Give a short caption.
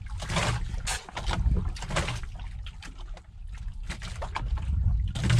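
Water sloshing and lapping against the hull of a small boat, under irregular light knocks and clicks from plastic plates and bowls handled while eating.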